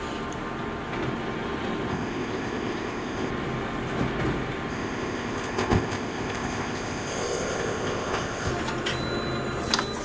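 Colour laser photocopier running a full-colour copy job: a steady mechanical whir, with a couple of clicks near the end as the page comes out.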